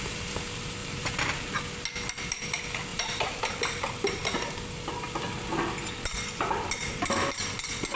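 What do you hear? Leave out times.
Sliced bitter gourd stir-frying in a frying pan: a steady sizzle, with a wooden spatula scraping and tapping against the pan.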